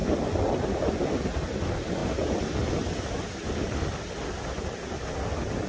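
Wind buffeting the microphone in gusts, a rumbling noise, over the wash of small waves breaking on a beach.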